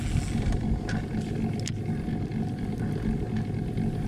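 Bass boat's electric trolling motor running: a steady low rumble with a faint hum, and one sharp click about two seconds in.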